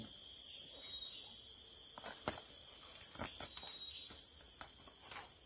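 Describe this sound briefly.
Dense chorus of forest insects shrilling steadily at a high pitch.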